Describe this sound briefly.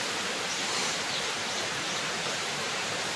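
Steady rushing outdoor ambience of a forest.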